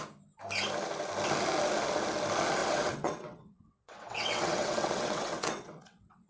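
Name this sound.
sewing machine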